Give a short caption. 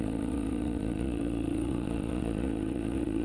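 Dirt bike engine running as the bike is ridden, its pitch stepping up and down several times with changes in speed.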